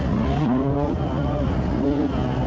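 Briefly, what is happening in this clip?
Motocross bike engine heard from on board, revving up and dropping off again and again as the throttle is worked round the track.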